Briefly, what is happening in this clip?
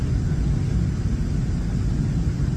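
Steady low rumble of an airliner cabin as the plane taxis slowly.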